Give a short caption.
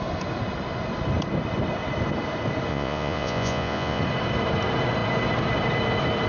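Deutsche Bahn ICE high-speed train drawing closer along the platform track: a steady, whining electric hum with several held tones over wheel rumble, growing steadily louder.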